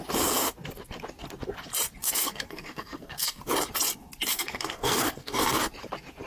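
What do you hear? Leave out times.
Close-miked eating sounds.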